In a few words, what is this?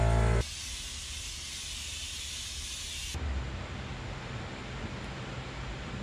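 spray gun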